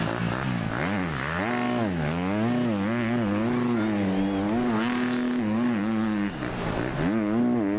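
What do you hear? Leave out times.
Enduro dirt bike engines racing through deep sand, revving hard with the pitch rising and falling again and again as the riders open and close the throttle and shift gears.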